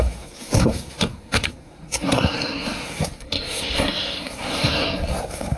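Footsteps and knocks on the weathered wooden stairs of a fire lookout tower: a few sharp knocks about half a second in, then a soft hiss while steps shuffle across the wooden landing.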